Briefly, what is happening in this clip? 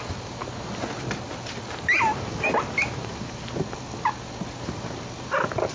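Young terrier puppies squeaking and yipping as they play-fight.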